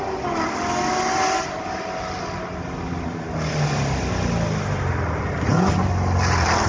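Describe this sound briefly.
C7 Corvette Grand Sport's 6.2-litre LT1 V8, breathing through long-tube headers and an off-road X-pipe, accelerating hard.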